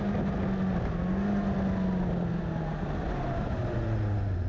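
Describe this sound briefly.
Sport motorcycle engine on track, with wind buffeting the microphone.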